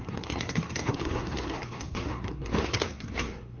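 Thin plastic packaging bag crinkling and rustling as it is handled and opened, an irregular run of small crackles that gets busier in the second half.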